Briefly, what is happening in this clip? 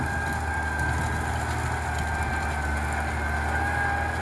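Valtra 1780 tractor's diesel engine running steadily under load while pulling a plough, with a steady whine over the engine's low drone.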